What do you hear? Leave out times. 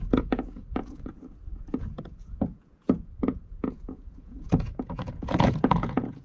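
Irregular knocks, clicks and thunks of fishing gear being handled aboard a kayak.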